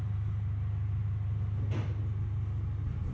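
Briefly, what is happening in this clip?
A heavy vehicle's engine running steadily with a low hum.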